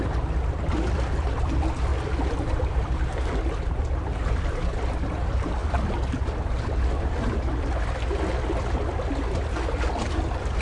in the Bridge, Sound wave, Clipping block
Zoom H6+Rode NT4 SoundMap20141022-42)
Penghu County, Taiwan, 22 October 2014, ~09:00